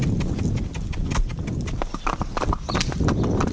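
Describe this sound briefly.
Hoofbeats of two horses, the ridden mare and one alongside, moving at a quick gait: many fast, uneven strikes over a low rumble.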